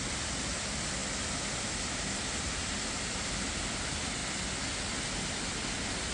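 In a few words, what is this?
noise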